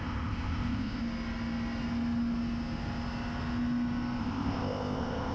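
Motorcycle engine held at steady high revs, a constant-pitched drone with no rise or fall.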